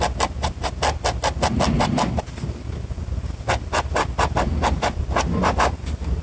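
Fountain pen's steel nib scratching on paper in quick hatching strokes, faint: a rapid run of short scratches, about seven a second for about three seconds, a pause, then a second shorter run.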